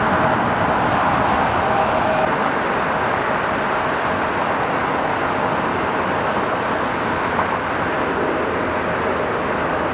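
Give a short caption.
Airliner jet engines running: a steady rush with a faint whine from a twin-engine widebody rolling down the runway.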